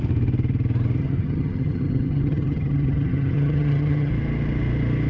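ATV (quad bike) engine running steadily while riding, its pitch holding nearly level.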